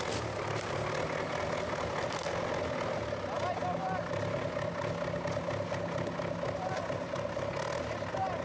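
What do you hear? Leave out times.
GAZ-66 truck's engine running as the truck crawls over a pile of logs.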